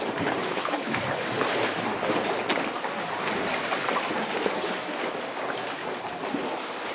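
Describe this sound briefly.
Water sloshing and splashing around kayaks in a cave, a steady wash of noise with scattered sharper splashes and knocks.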